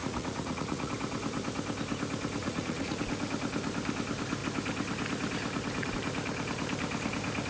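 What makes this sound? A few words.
boat engine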